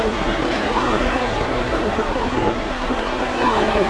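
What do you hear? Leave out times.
Sea waves washing onto the shore in a steady wash of surf, with wind rumbling on the microphone.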